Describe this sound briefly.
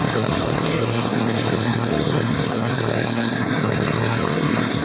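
Massey Ferguson tractor's diesel engine running steadily while the tractor is driven across a field, heard from the driver's seat.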